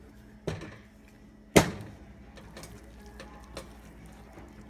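Kitchen tongs knocking and clicking against a clay cooking pot while chicken pieces are moved in salsa: two sharp knocks, the second and louder one a little under two seconds in, then lighter clicks, over a faint steady hum.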